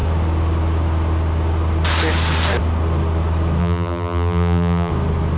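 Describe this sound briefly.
Single-engine light aircraft's piston engine and propeller at takeoff power, a loud, steady drone heard from inside the cockpit through the takeoff roll and initial climb.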